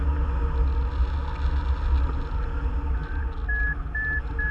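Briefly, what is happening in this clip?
Wind rushing and buffeting over the microphone of a camera mounted on a tandem hang glider in flight.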